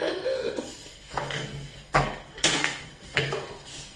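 A few short, light knocks and clatters of painting things: a paintbrush knocking in a plastic water pot and against a watercolour paint box on a wooden table.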